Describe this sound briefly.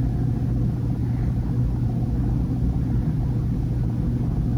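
Steady low rumble of a passing freight train, muffled through a closed window.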